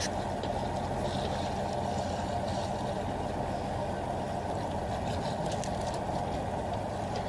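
Fishing boat's engine running steadily, with water and wind noise, and a few light clicks.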